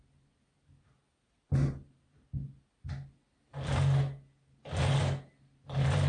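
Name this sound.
chainsaw chain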